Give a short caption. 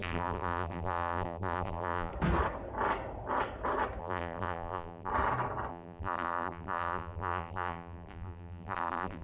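Lentus automatic sliding-gate operator driving the gate along its toothed rack.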